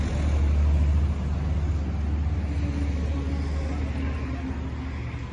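Mazda Titan truck's WL four-cylinder diesel engine idling, a steady low drone that eases slightly about one and a half seconds in.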